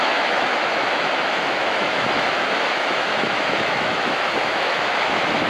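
Steady wash of breaking surf on a beach break, an even hiss of waves with no let-up.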